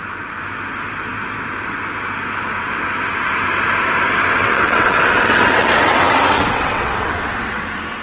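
A car passing by: its tyre and road noise swells slowly, is loudest about five and a half seconds in, then falls away.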